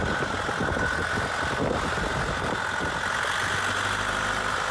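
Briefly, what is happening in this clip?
Dongfeng DF-404 compact tractor's diesel engine running steadily as the tractor moves and pushes snow with its front loader.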